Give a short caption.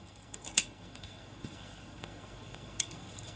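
Scalpel blade scratching and clicking against the shrink-wrap and plastic casing at the top of a 9-volt battery as the sleeve is cut away, with a few sharp ticks from handling the battery, over a low steady hum.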